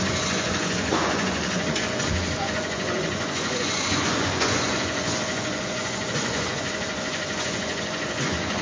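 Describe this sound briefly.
Electric bakery dough-sheeting machine with its conveyor belt running at a steady hum while dough is fed through.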